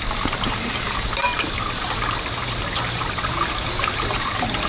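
Pond-side outdoor ambience: a steady trickle of running water with a constant high insect drone. One sharp click about one and a half seconds in.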